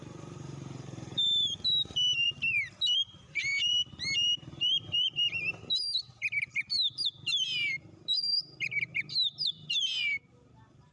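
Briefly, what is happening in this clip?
Oriental magpie-robin singing in spells of sharp whistled phrases full of quick falling notes, broken by short pauses.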